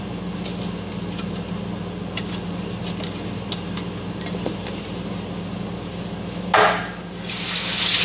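A sharp knock with a short ring about six and a half seconds in, then water running from a kitchen tap for the last two seconds or so, growing slightly louder.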